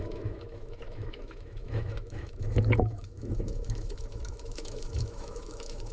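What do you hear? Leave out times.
Muffled underwater water noise picked up by a submerged camera, with a steady wash and bubbling, swelling louder a couple of times.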